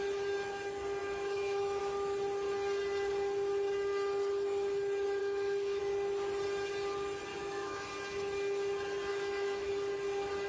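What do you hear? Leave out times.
Multi-spindle CNC wood carving router running, its spindle motors giving a steady high-pitched whine while the bits carve wooden relief panels. The pitch holds constant throughout, with the level dipping slightly now and then.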